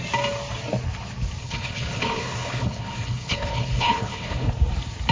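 A long metal stirrer scraping and stirring thick chicken and potato curry in a metal degh, the curry sizzling. The pot rings briefly several times as the stirrer hits its sides, loudest near the end.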